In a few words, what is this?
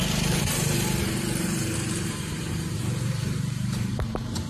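livestock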